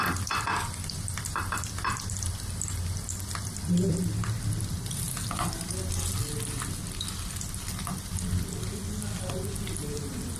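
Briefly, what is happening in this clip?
Mashed sweet potato and egg patties shallow-frying in oil in a nonstick pan.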